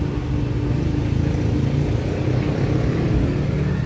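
Bus engine running steadily, with road noise, heard from inside the passenger cabin.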